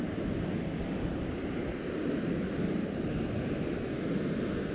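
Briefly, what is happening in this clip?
Steady wind noise buffeting the microphone, mixed with the wash of ocean surf breaking against the cliff below.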